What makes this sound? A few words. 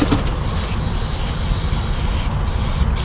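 spray can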